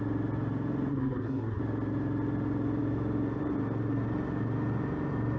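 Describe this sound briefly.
Royal Enfield Interceptor 650's parallel-twin engine running at a fairly steady road speed under way, with road and wind noise.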